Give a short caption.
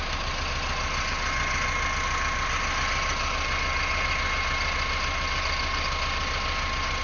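Mahindra Arjun Novo 605 tractor's diesel engine running steadily, with a thin steady whine over it.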